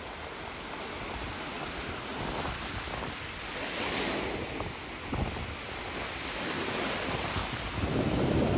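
Small sea waves washing and breaking over shoreline rocks, a steady rush of surf that swells about halfway through and grows louder near the end.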